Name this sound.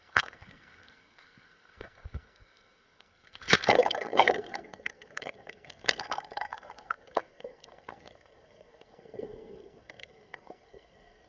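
water splash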